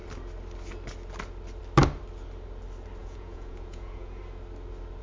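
Paper cards being handled on a table: light rustles and small clicks, with one sharp knock about one and a half seconds in, over a steady low hum.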